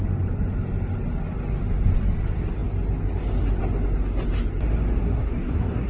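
Steady low rumble of a 2011 Toyota Coaster minibus on the move, heard from inside the cabin: engine and road noise.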